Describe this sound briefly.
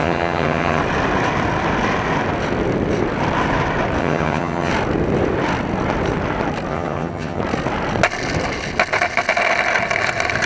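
Electric RC model plane heard from its own onboard camera: a steady rush of air on the approach.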